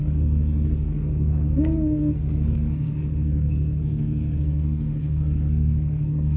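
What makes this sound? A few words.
cat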